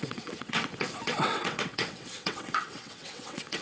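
Chalk writing on a blackboard: an irregular string of sharp taps and short scratches as letters are written.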